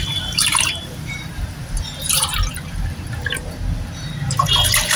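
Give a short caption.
Water poured in a stream onto a heap of granulated sugar in a nonstick pan, a faint trickling and splashing as the sugar is wetted for a syrup.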